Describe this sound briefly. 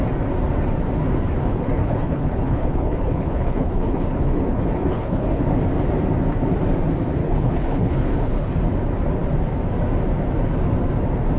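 A train running steadily on the line, a continuous loud rumble with a faint steady whine.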